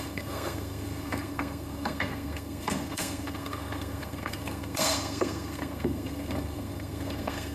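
Scattered clicks and small knocks of a hose and spring hose clamp being worked onto a fitting with multi-grip pliers, the sharpest click about five seconds in, over a steady low hum.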